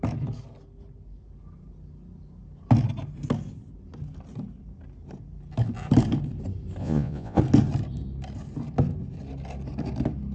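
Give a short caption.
Hands handling a Sony TFM-110 portable transistor radio, its case knocking and scraping against a wooden table in irregular bumps and rubs.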